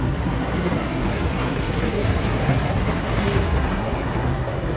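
Sea surf washing over and around shoreline rocks, a steady rushing wash with a low rumble of wind buffeting the microphone.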